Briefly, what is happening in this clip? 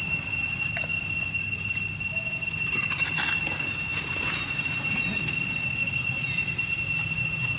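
Steady, high-pitched drone of insects in the forest, unchanging throughout, over a low rumble.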